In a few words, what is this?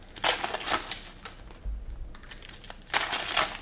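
card pack wrapper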